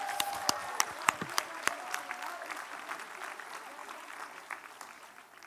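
A congregation applauding, the clapping gradually thinning and fading away.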